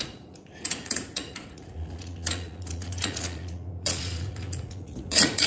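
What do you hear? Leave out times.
Irregular clicks, taps and rattles of a Greenworks lawn mower's metal handle tubes and plastic clamp knob being handled, fitted together and tightened during assembly.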